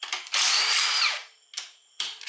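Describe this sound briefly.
Cordless power driver spinning out bolts from a transmission case cover, one bolt after another.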